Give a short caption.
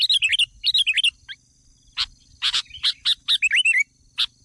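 Bird chirping.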